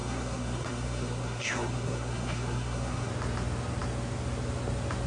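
Room hum with a few faint, scattered computer-mouse clicks while a file is picked from a dialog, and one brief falling swish about one and a half seconds in.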